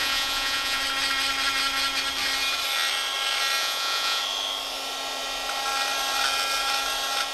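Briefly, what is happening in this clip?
Straight electric die grinder with a rotary burr running at high speed as it grinds into black marble: a steady high whine over the rasp of the bit on stone, shifting slightly in pitch a couple of times.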